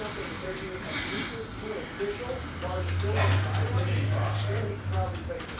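A stack of trading cards being flipped through by hand, with a short rustle about a second in and a few light clicks, under faint murmured speech. A low hum comes in for a couple of seconds near the middle.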